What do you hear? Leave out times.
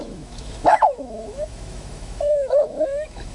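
Jack Russell terrier barking and whining in alarm at a ceramic rabbit ornament: three sharp barks.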